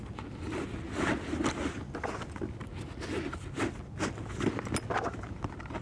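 Canvas haversack and its pouches rustling and scraping as kit is packed into it by hand, with irregular soft knocks and shuffles.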